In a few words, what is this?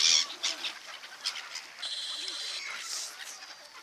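gull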